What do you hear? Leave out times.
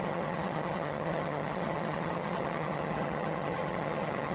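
Ship's diesel engine running steadily: an even low hum with fixed higher tones above it, unchanging in pitch or loudness.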